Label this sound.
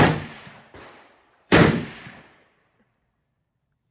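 rifle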